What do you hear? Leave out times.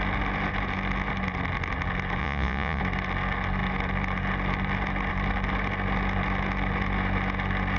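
Quad (ATV) engine running steadily while driving along a field track.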